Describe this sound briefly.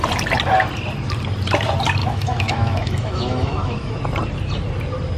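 Hands swishing and lifting whole squid in water in a metal basin.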